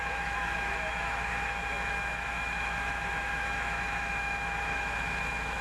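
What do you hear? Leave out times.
Fire engine's water pump running hard with a steady whine over a low hum, under the hiss of a fan-spray nozzle throwing water.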